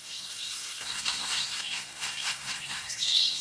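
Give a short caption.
Tropical forest birds chirping and calling again and again, over a steady high-pitched whine.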